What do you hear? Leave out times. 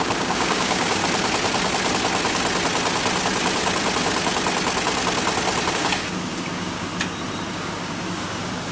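Computer embroidery machine stitching at speed: a loud, steady, very fast mechanical rattle of needle strokes.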